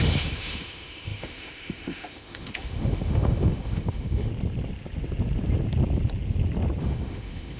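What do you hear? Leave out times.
Wind gusting across the microphone.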